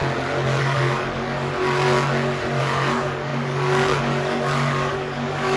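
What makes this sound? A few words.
monster truck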